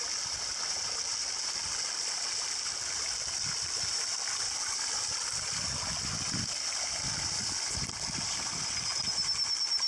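Steady high hiss like running water, with a sharp click about eight seconds in and a short, quick rising trill just before the end.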